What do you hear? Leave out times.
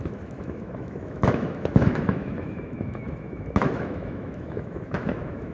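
Fireworks and firecrackers going off all around: irregular sharp bangs and crackles, each ringing on in echo.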